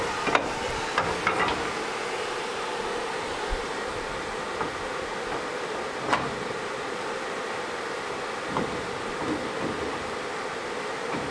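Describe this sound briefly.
Light hammer taps on a 2001 Toyota 4Runner's rear axle assembly, seating the new axle seal.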